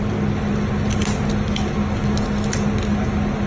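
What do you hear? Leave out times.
Paper and chipboard pieces being handled and pressed onto a scrapbook page on a tabletop.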